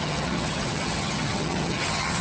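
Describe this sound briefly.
High-pressure water jet from a self-serve car wash spray wand hitting a minivan's body and wheels.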